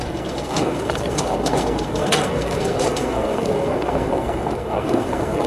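Street ambience: a steady low rumble with scattered light clicks and taps, and birds calling.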